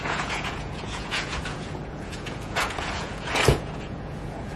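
Small gel polish bottles being handled and moved about in their box: scattered light clicks and rustling, with one sharper knock about three and a half seconds in.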